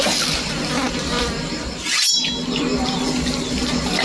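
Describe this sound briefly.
A steady low buzz like a fly or bee close to the microphone.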